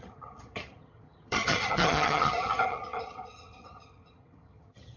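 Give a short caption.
A plate-loaded barbell is set back into a steel squat rack.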